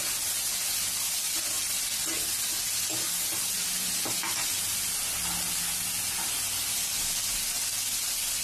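Chopped vegetables sizzling steadily in hot oil in a deep nonstick kadhai as they are stirred and more are tipped in, with a few light knocks and clatters in the first half.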